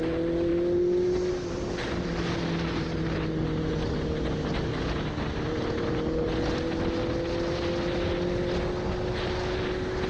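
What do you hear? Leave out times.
Motorcycle engine heard from the rider's seat, its pitch slowly rising and falling with the throttle.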